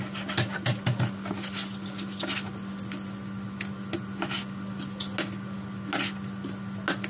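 Kitchen knife slicing raw chicken breast on a cutting board: irregular faint taps and clicks as the blade meets the board.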